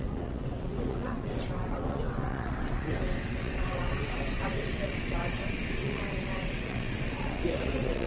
The best thing about being adult is drinking chocolate for breakfast.